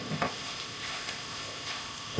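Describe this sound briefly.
Wooden spoon stirring and scraping food in a frying pan, with irregular sharp knocks of the spoon against the pan over a faint sizzle of frying.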